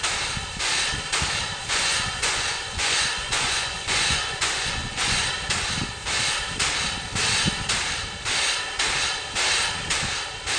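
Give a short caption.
Steam-driven locomotive air compressor from a Chicago & North Western R-1 steam locomotive running on steam, its exhaust chuffing in a steady, even rhythm with a hiss of escaping steam, as it pumps air into a locomotive air tank for its compressor test.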